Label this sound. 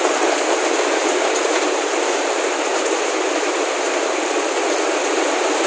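rain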